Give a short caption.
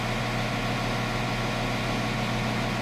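Diesel multiple unit standing at the platform with its engine idling, a steady low hum muffled by the station window glass.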